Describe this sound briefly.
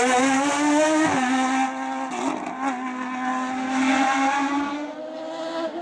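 Radical SR4 sports-prototype race car engine running at high revs as it climbs.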